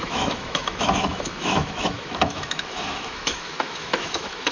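Brass fitting being screwed onto a dredge pump's threaded outlet: irregular metallic clicks and scraping of the threads and hands working the fitting.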